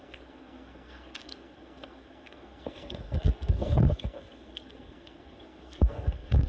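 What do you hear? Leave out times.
Close-miked eating sounds: chewing a mouthful of dhuska, a deep-fried rice-and-lentil bread, with potato curry, and fingers working the curry in a glass bowl.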